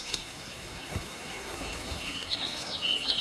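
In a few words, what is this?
bird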